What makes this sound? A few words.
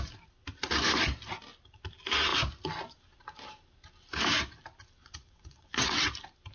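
knife chopping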